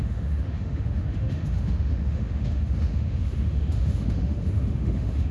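Freight train cars rolling past close by: a steady low rumble of steel wheels on rail, with a few faint clicks.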